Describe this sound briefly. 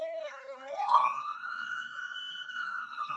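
Police siren wailing.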